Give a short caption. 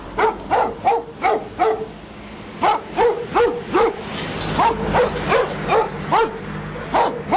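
A dog barking over and over, in quick runs of two to five sharp barks with short pauses between them.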